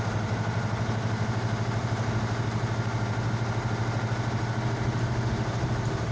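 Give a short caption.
Praga V3S truck's air-cooled six-cylinder Tatra diesel running steadily under way, heard from inside the cab, with a strong steady low hum.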